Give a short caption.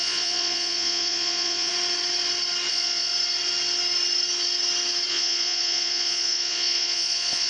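CNC router spindle motor, driven by a variable-frequency inverter and set to 24,000 rpm, running at steady high speed: a continuous high-pitched whine over a lower steady hum.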